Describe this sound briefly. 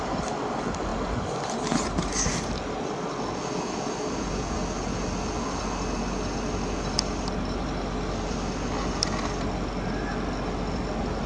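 Steady distant rumble of engines, with a few faint clicks.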